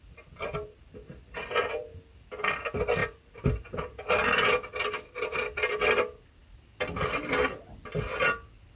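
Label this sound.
scrubbing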